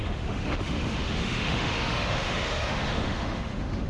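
A 4x4 SUV climbing a steep dirt slope, its engine and tyres on loose ground making a rushing noise that swells about a second in and fades near the end, under heavy wind buffeting on the microphone.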